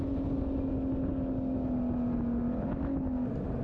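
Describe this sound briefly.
Motorboat engine running steadily.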